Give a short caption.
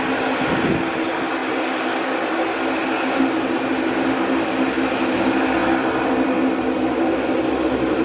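Lockheed C-130 Hercules's four Allison T56 turboprop engines and propellers running steadily at taxi power, a loud continuous hum with a strong propeller tone.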